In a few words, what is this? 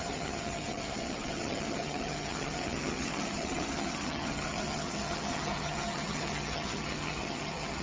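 bus engine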